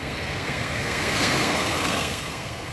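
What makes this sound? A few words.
ocean waves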